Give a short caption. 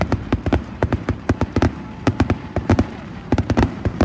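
Fireworks display.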